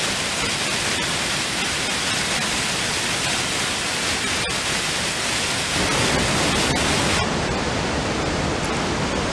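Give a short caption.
Loud, steady rush of swollen storm floodwater, a dense unbroken hiss.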